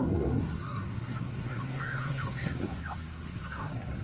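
Puppies whimpering: a string of short, high squeaks, about ten, scattered through, during rough play with a bigger dog that mouths at their necks.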